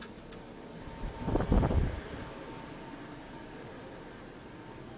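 Steady hum of a convenience store's fans and coolers heard through a police body camera's microphone. About one and a half seconds in comes a short, loud burst of rustling and knocking close to the microphone.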